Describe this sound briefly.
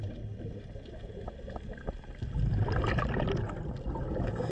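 Underwater sound picked up through a camera housing: low rumbling water movement and handling noise as the diver moves with the speared fish, broken by a few short hissing bursts.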